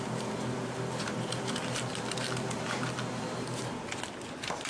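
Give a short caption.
Irregular light clicks and crinkling, the sound of caramel wrappers being handled, with a few sharper taps along the way.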